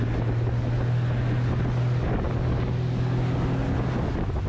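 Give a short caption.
A towboat's engine running underway. Its note holds steady but dips in speed and recovers a few times. Wind buffets the microphone and water rushes past the hull.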